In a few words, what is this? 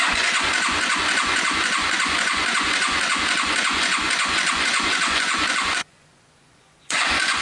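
motorcycle engine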